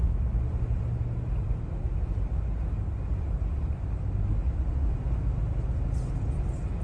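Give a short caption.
Steady low rumble of a car driving along a multi-lane road: engine and tyre noise at cruising speed, with a couple of faint high ticks.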